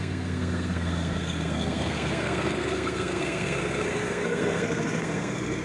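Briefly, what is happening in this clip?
A tank's engine running loud and steady as it drives past close by, with a high squeal from its tracks.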